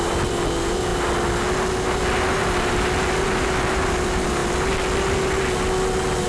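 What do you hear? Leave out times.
Multirotor drone's electric motors and propellers whining, heard close up from the drone's onboard camera over a hiss of rushing air.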